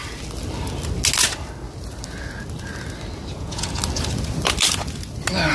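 Small campfire of dry reed stalks, grass and twigs burning, with two sharp pops, one about one and a half seconds in and one just before five seconds in.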